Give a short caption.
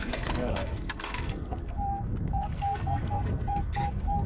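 Metal detector target tone.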